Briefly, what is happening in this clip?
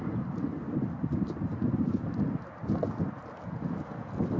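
Goats moving about a pen: hooves knocking and scrabbling on wooden logs and rustling straw.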